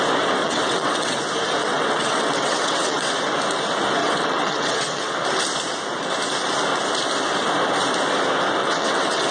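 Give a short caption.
A steady, rain-like hiss with no clear strokes, rising and falling a little in loudness.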